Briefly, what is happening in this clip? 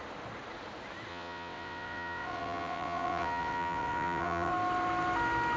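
Emergency vehicle two-tone sirens over steady road traffic.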